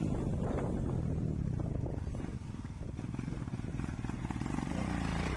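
Motorcycle engines being ridden slowly up a muddy dirt track. One engine revs up and eases off about four and a half seconds in.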